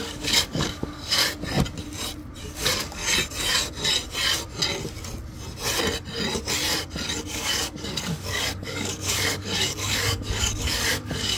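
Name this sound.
wood rasping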